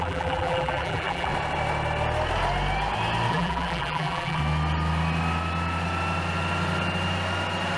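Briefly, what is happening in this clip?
Komatsu 140M haul truck's Cummins K19 six-cylinder turbo diesel idling.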